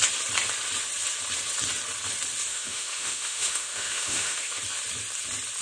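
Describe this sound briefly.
Chopped garlic and onion sizzling in hot oil in a stainless steel frying pan, with a spatula stirring and scraping against the pan.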